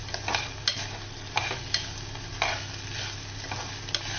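A metal spoon scraping and clinking against the sides and bottom of a pressure cooker as washed rice is stirred and roasted in ghee, in irregular strokes about one or two a second. A steady low hum runs underneath.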